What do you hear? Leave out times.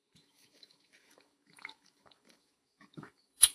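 A man drinking from a glass beer bottle.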